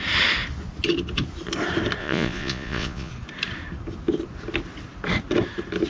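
Irregular small clicks and scrapes of metal parts being handled as a replacement chain tensioner is worked into place on a chainsaw by hand.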